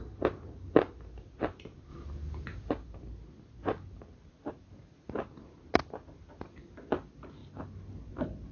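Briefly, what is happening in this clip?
Soft edible chalk being bitten and chewed.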